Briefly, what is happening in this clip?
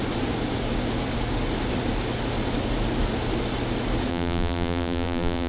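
Steady low hiss with a faint constant hum: room tone and recording noise, with no distinct sounds.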